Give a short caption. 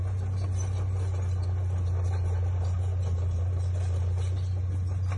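Diesel engine of heavy earthmoving machinery running steadily, a deep, constant low hum with no change in speed.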